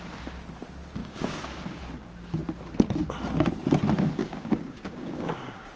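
Large cardboard model-kit box being turned over and handled: scattered knocks, taps and rubbing of cardboard against hands, busiest from about two and a half to five and a half seconds in, with one sharp tap.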